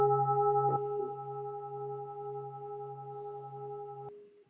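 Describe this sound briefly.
A meditation bell ringing on after a strike, with several steady overtones.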